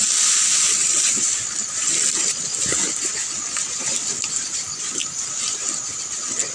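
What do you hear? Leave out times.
A cow grazing: a run of small crackling rustles as grass is torn up and chewed.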